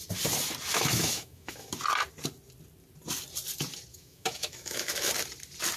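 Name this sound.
plastic bag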